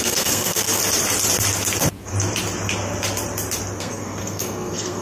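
Oil sizzling and crackling in a stainless-steel kadai as mustard seeds, urad dal, chana dal and crushed garlic fry for a South Indian tempering. A sharp pop comes about one and a half seconds in, and the sizzle turns quieter just after two seconds.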